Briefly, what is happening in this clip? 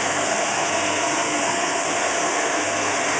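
Large Freeze-Breeze air rotor fan running at full mains power, a steady motor whir with air rushing out.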